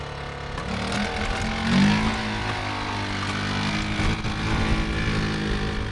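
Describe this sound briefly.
Boston Dynamics LS3 robotic mule's engine and hydraulics running close by.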